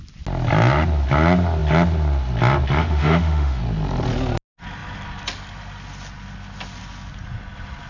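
A 90-horsepower Mangkorn Thong engine of an E-taen farm truck revving hard, its pitch rising and falling several times. After an abrupt cut it settles into a steady, quieter idle.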